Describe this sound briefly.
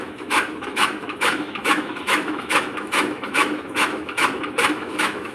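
Hand-cranked chaff cutter chopping green fodder.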